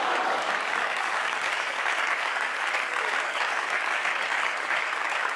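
Audience applauding a punchline, a dense steady clapping that eases slightly near the end.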